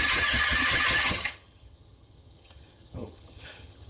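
GY6 150cc four-stroke single-cylinder ATV engine cranked over by its electric starter, pulsing about seven times a second with a starter whine, then cut off abruptly about one and a half seconds in without catching. A faint click near the end.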